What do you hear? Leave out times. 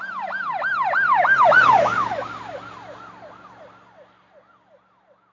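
An emergency vehicle's rapidly warbling siren passing by.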